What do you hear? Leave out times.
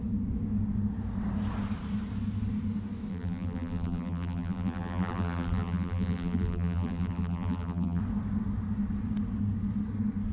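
Steady low rumble of wind and road noise picked up by a camera on a bicycle riding a wet road.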